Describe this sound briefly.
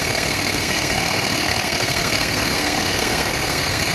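Metal lathe with a heavy parting tool cutting into a spinning metal wheel to remove its centre: a loud, steady cutting noise with several high ringing tones.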